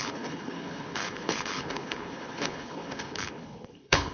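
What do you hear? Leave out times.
PT-1 pressurized petrol primus stove fitted with a silent burner bell, running with a steady soft hiss, with a few light scrapes and clicks.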